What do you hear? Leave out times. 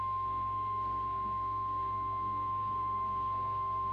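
Emergency Alert System broadcast over the radio: three short screeching bursts of the SAME data header.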